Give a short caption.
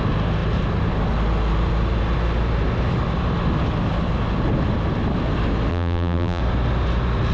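Vehicle engine driving uphill, its note rising and falling with throttle and gear changes, over a steady loud low rumble.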